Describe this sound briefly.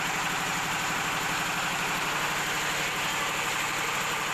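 Small stationary engine running steadily, driving a pan-type sand and cement mixer with its paddles turning the mix.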